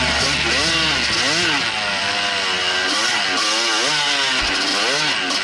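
Dirt bike engine revving up and down under throttle while riding, its pitch rising and falling many times in quick succession.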